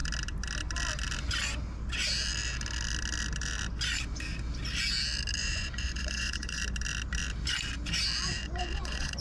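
Manual caulking gun laying a bead of silicone roof sealant, its trigger clicking once every few seconds, over a steady high-pitched background.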